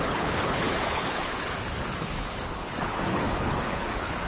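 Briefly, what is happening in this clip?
Small waves breaking and washing up a sandy beach, with wind rumbling on the microphone.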